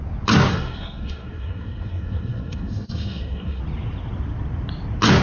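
Nail gun firing twice, about five seconds apart: two sharp shots, each driving a nail through a wooden girt into the barn's timber frame. A low rumble of wind on the microphone runs underneath.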